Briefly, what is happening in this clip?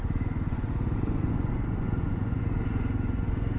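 Jawa motorcycle's single-cylinder engine running steadily while riding at low speed, with road and wind noise.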